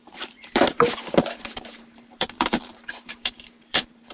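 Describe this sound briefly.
Scattered small clicks and scrapes of a screwdriver and hands working on the plastic underside of a Lenovo ThinkPad T460 laptop as its bottom-cover screws are loosened.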